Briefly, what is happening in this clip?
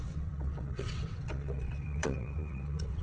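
A flathead screwdriver working the terminal screw on the side of a 15 amp circuit breaker.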